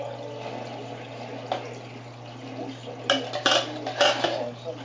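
Reef aquarium powerheads running: a steady low hum over bubbling, churning water. A little past halfway there is a brief cluster of sharp clinks and knocks.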